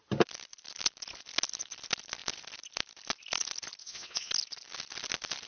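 Handling noise: a dense, irregular run of small clicks, taps and rustles as wires, test leads and circuit boards are moved about and connected on a wooden table.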